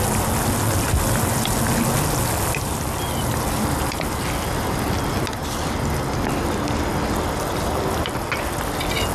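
A pot of soup broth at a boil on a gas stove: a steady bubbling hiss with scattered sharp clicks.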